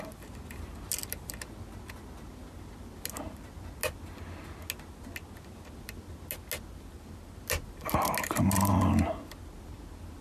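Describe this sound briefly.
Lock pick and tension wrench working inside a 5-pin Medeco cylinder: scattered small metallic clicks as the pins are lifted and turned.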